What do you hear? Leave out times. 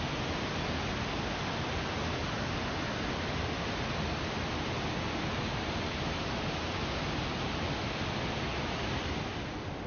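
Steady rushing of falling water from an indoor waterfall feature.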